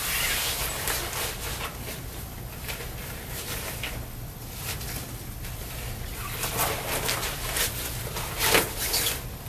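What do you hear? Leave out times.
Zipper on a fabric reflector's slipcover being run along its edge in several uneven strokes.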